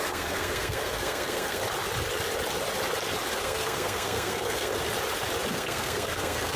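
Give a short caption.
Wall fountain: thin streams of water falling down a stone wall and splashing steadily into a basin below.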